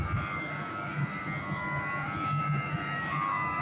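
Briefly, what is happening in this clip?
Medway electric locomotive moving slowly through the station, giving a steady whine of several held tones over a low hum.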